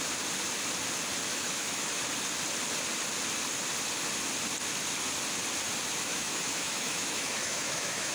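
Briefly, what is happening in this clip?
Muddy floodwater rushing and churning over the ground as white water, a steady, loud rush of noise.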